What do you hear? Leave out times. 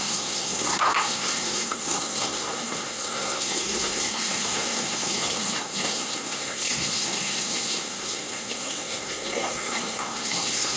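Bathroom faucet running steadily into a ceramic sink basin, an even splashing hiss whose tone dulls for a couple of stretches as hands go under the stream. A few sharp knocks stand out.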